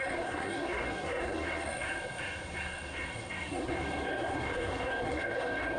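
Railroad grade-crossing bell ringing in an even, repeating pattern as the crossing gates come down. About three and a half seconds in, the horn of the approaching CSX freight locomotive begins sounding underneath it.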